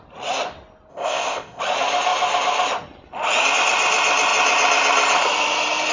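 Cordless drill boring a hole into a small wooden block: two short trigger bursts, a longer run, a brief stop about two and a half seconds in, then a steady run with a motor whine.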